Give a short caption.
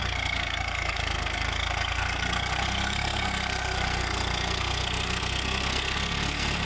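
Swaraj 744 tractor's diesel engine running steadily in deep mud, with its rear rotavator churning wet soil.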